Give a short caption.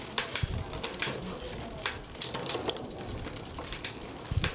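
Bicycle drivetrain turned by hand on a stand: the chain runs over the 11-speed cassette with rapid clicking and rattling as the SRAM rear derailleur shifts across the cogs, a test of shifting on a freshly fitted cable whose tension turns out a little loose.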